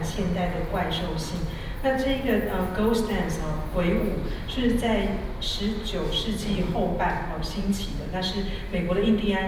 TAIPEI FINE ARTS MUSEUM - Speech
Curators are speech in the MUSEUM, Sony PCM D50 + Soundman OKM II, Best with Headphone( SoundMap20120929- 22)